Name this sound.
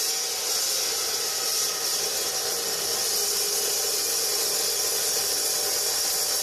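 chop saw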